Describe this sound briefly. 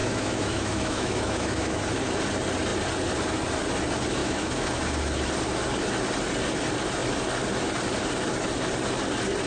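Electric water pump running steadily, an even mechanical hum and rush with a faint steady whine, unchanging throughout.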